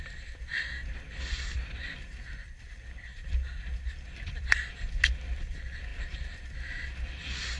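Wind rumbling over the microphone of a camera mounted on a galloping horse, with the horse's muffled hoofbeats beneath it. Two sharp clicks come about four and a half seconds in.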